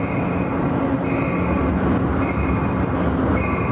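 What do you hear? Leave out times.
A New Jersey Transit bilevel commuter train rolls out past the platform, its cars rumbling by.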